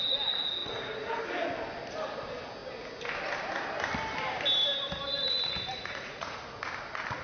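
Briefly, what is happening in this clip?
Indoor volleyball play: players calling out to each other over the thud of ball contacts, echoing in a large gymnasium.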